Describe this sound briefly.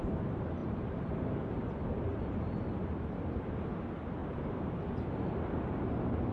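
Steady low rumble of an erupting lava fissure spattering lava and venting gas.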